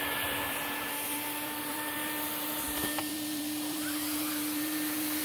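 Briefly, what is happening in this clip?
Quantum QX 8002 water-filtration upright vacuum running steadily with a pitched motor hum, drawing through its hose.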